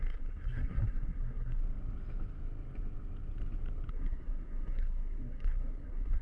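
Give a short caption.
Mountain coaster sled running down its steel tube track.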